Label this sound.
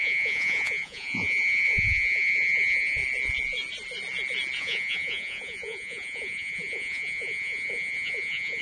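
frogs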